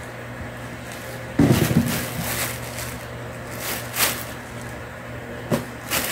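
A few short, faint rustles and bumps over quiet room tone. The loudest comes about one and a half seconds in, with weaker ones later.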